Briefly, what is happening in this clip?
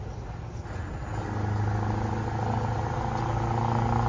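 Scania 143 450's 14-litre V8 diesel heard from inside the cab, pulling through the gears. The engine note climbs in each gear and drops at each of about six gear changes, with a high whistle that rises with the revs.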